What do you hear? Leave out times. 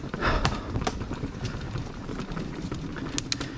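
Mountain bike rolling over a wooden plank boardwalk: a quick, continuous clatter of tyres knocking across the slats and the bike rattling, with a few louder knocks.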